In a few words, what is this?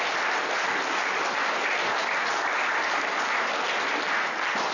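applause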